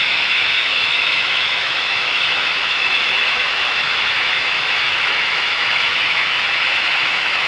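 Model train running along the layout track: a steady, even high-pitched rushing noise that holds the same level throughout.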